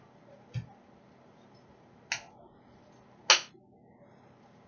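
Hockey trading cards being set down onto sorted piles on a table: three sharp taps, a second or so apart, the last one the loudest.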